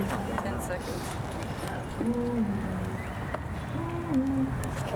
Richmond Terrace, Brighton, Vereinigtes Königreich - Brighton - the Level - sounder preperation
In Brighton at the Level - a public playground - here a short recording of the preperation of a group of art students for their presentation at the Brighton sound art festival
soundmap international:
social ambiences, topographic field recordings